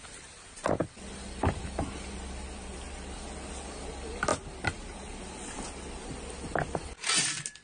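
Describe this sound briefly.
Stones and dry bamboo being handled: scattered sharp knocks and cracks, with stretches of dry leaves rustling, over a steady high hiss.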